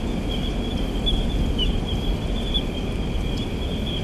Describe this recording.
Night cicadas and other creatures of the night, trees cracking on wind and the ocean nearby. Recorded with a SD mixpre6 and a pair of primos 172 in AB stereo configuration.